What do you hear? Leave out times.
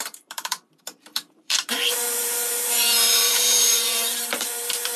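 Delta 10-inch contractor table saw running with no load.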